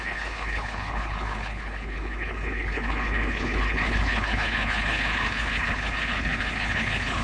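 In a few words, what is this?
diesel engine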